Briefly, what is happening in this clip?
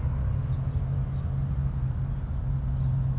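Steady low rumble of an idling vehicle engine, with a few faint high chirps of birds.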